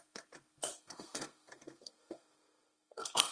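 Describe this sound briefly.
Small irregular clicks and scrapes of a precision screwdriver turning screws in the red plastic case of a Uni-T UT233 clamp meter.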